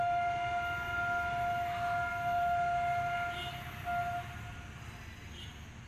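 Locomotive air horn sounding one long, steady single-note blast that breaks off about three and a half seconds in, followed by a short second toot, over a low rumble.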